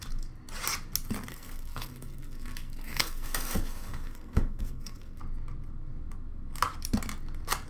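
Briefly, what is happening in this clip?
Upper Deck hockey card packs and their cardboard box being torn open and handled.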